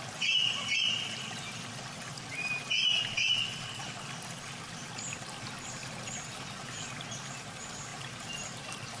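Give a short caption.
Steady trickle of water, with short high bird chirps now and then.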